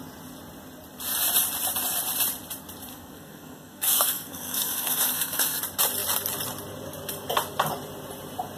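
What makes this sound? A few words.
baking paper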